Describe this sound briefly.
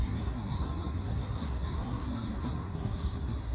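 Chorus of insects, a steady high chirring with a faint pulse, over a low steady background rumble.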